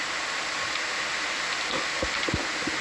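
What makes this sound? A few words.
keyboard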